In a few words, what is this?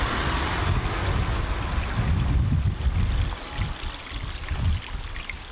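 rushing noise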